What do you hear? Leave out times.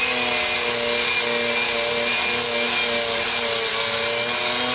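Electric angle grinder running steadily against a caboose's riveted metal roof. It is a continuous motor whine over a gritty hiss, and the pitch wavers slightly as the pressure on the roof changes.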